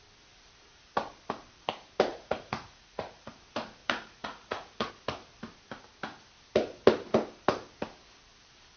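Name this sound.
hand tapping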